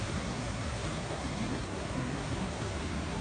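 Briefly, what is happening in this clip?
Fast, swollen river water rushing over and between rock slabs at a waterfall: a steady, full, deep rush of water.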